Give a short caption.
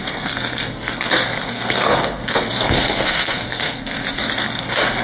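Topps Chrome trading cards being handled and sorted by hand: a steady rustle of sliding card stock broken by frequent sharp, irregular clicks as cards are flipped and set down on stacks.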